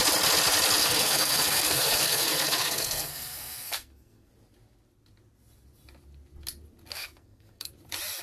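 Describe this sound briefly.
A power drill spins a wooden dowel through a 3D-printed, pencil-sharpener-style shaver, whose chisel blade shaves it round with a loud, steady shaving noise.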